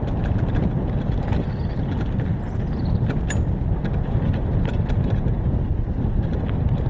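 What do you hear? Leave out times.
Wind buffeting a helmet-mounted microphone during a fast mountain-bike descent, mixed with the clatter and rattle of the bike and its tyres over a rough dirt trail.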